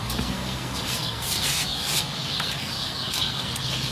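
Small birds chirping in the background over a steady low hum, with a few sharp clicks.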